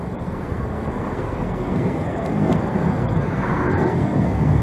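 Street traffic noise at a city intersection, with an approaching car's engine and tyres getting louder through the second half.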